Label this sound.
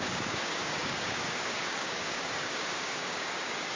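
river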